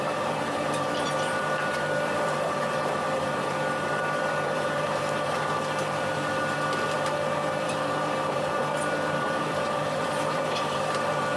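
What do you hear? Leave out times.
Steady drone of the car ferry Tokiwa Maru's machinery while under way, a hum at several fixed pitches mixed with a low rush.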